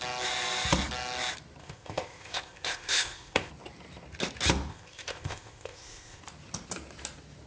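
Makita cordless drill-driver running for about a second and a half at the start, driving a switch mounting screw into the electrical box. Scattered sharp clicks and taps follow as the screw and switch are handled.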